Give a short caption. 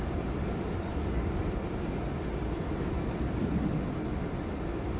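Steady low rumble inside a car moving slowly across a ferry's enclosed vehicle deck, heard from within the cabin.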